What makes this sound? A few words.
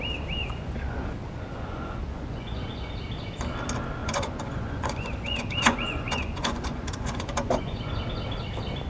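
bird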